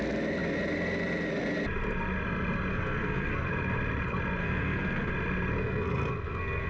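Honda Africa Twin's parallel-twin engine running at steady, moderate revs while riding a dirt track, heard from a camera mounted on the bike along with wind noise. The sound changes abruptly about one and a half seconds in.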